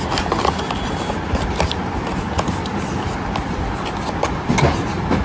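Small cardboard earphone box being handled and opened by hand: scattered soft scrapes, rustles and a few light clicks and taps of cardboard at irregular moments.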